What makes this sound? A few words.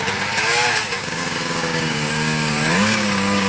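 dirt bike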